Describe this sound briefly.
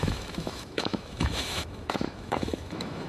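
Axe splitting firewood rounds on a chopping block.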